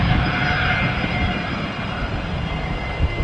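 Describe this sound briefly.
Fokker 70 jet's two rear-mounted Rolls-Royce Tay turbofans running at low power as the aircraft taxis on the runway after landing: a steady jet whine with faint whistling tones over a low rumble, easing slightly.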